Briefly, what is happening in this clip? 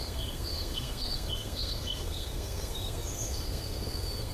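Outdoor ambience: a steady low rumble and hiss.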